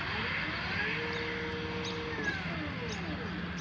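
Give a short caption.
Astro-Physics Mach2 equatorial mount slewing at go-to speed: a motor and gearbox whine whose pitch sweeps up and down several times as the axes speed up and slow down, settling into steady tones in between.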